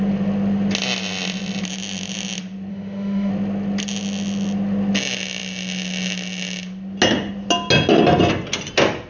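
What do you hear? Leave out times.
Welding on a steel exhaust downpipe.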